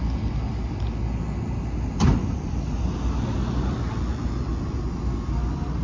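Steady low outdoor rumble, like wind and distant traffic, broken once, a little over one and a half seconds in, by a single sharp, loud knock.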